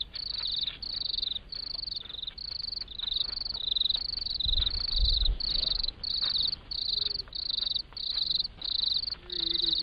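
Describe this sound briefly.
Night chorus of small calling animals.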